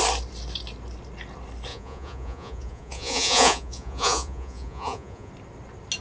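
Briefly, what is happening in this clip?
Noodles being slurped and chewed close to the microphone.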